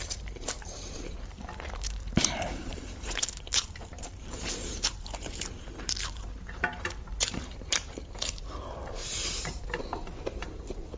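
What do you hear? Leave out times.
A person eating close to the microphone: irregular crunching and chewing of food, mixed with small clinks of cutlery and dishes.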